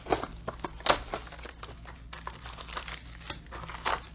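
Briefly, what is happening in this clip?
Plastic shrink wrap being torn and crumpled off a trading-card box: irregular crinkling with a few sharper rips.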